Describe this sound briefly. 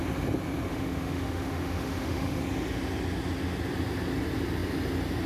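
Volvo EC350DL crawler excavator's diesel engine running steadily as the machine works its arm.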